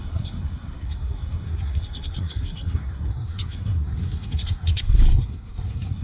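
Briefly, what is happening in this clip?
A flock of pine siskins calling at a feeder: many short, high chirps, one after another, throughout.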